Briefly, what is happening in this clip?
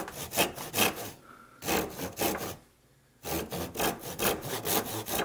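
Japanese pull saw cutting a small wooden block by hand, in quick runs of rasping strokes broken by short pauses.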